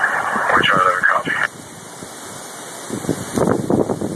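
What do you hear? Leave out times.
Scanner radio carrying emergency-dispatch talk: three bursts of indistinct, narrow-sounding radio voices with short gaps between them.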